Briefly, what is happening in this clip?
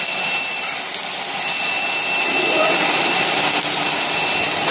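Gantry automatic submerged-arc welding machine welding a steel beam.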